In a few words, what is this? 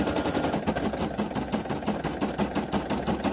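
embroidery machine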